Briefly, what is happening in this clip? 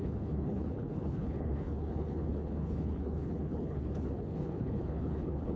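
Steady low drone inside the cabin of an Airbus A319-111 airliner in flight: its CFM56 turbofan engines and the rush of air past the fuselage, heard from a window seat.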